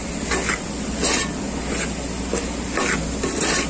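A white plastic spatula stirring and scraping a chicken, onion and capsicum masala in an aluminium pot, in repeated strokes about three every two seconds, while the mixture sizzles as it fries.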